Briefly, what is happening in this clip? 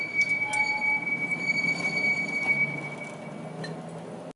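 Heritage double-deck tram running on street track, a low rumble with a steady high-pitched squeal and scattered metallic clicks.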